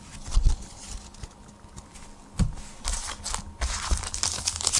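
Trading cards being handled with a few sharp taps and clicks, then the wrapper of a 2015 Panini Gridiron Kings football card pack crinkling from about three and a half seconds in as the pack is picked up and opened.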